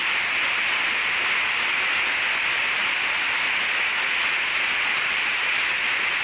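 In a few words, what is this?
hailstorm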